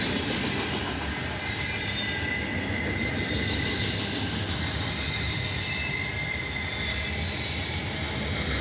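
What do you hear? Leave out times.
Freight train's autorack cars rolling past close by: a steady loud rumble and rattle of steel wheels on rail. Thin high steady tones of squealing wheels ride on top of it.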